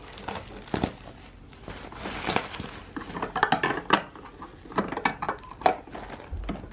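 Bubble wrap rustling and crinkling as it is pulled off a plastic capsule coffee machine, with sharp clicks and knocks as the machine's plastic drip tray is handled. The clicks come thickest in the middle.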